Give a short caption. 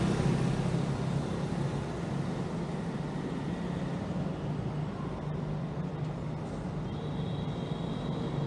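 Street traffic noise, continuous and fairly steady.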